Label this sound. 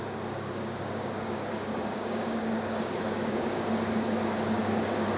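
track machine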